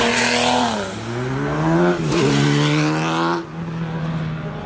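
BMW 3 Series coupe accelerating hard past, its engine revving up, dropping at a gear change about a second in, and climbing again before cutting off sharply about three and a half seconds in. A quieter engine continues after, its pitch slowly rising.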